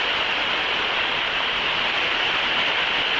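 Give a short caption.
Steady outdoor hiss from a nest-cam microphone.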